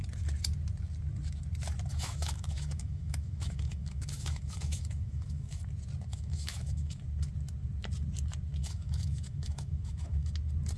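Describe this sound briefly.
Sheet of origami paper being folded, pinched and creased by hand, with frequent small crinkles and crackles of the paper. A steady low hum runs underneath.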